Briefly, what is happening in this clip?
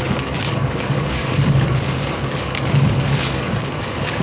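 Heavy rain pattering and drumming on a car's windshield and body, heard from inside the cabin while driving, over a low, uneven rumble.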